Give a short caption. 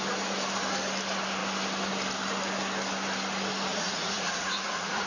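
Electric RC touring cars racing on an asphalt track: a steady whirring hiss of motors and tyres, over a steady low hum.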